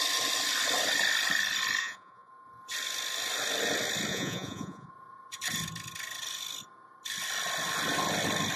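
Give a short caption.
A turning gouge cutting into a small block of wood spinning on a lathe, deepening a hollow.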